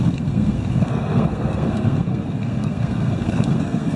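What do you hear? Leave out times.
A dog sled gliding along a snowy trail: a steady rumbling hiss of the runners on the snow, mixed with wind buffeting the microphone.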